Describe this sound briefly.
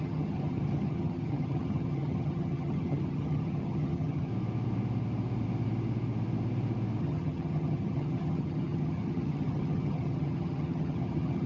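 Steady low drone of a Boeing 777-300ER's GE90-115B engines at idle thrust, heard inside the passenger cabin while the jet taxis, with a deep hum and faint steady whining tones above it.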